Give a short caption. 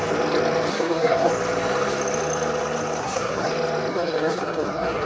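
Benchtop drill press running with a steady hum while its bit drills into a wooden strip.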